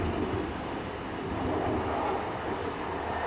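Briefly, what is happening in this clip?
InterCity passenger train running at speed, heard from inside the last carriage.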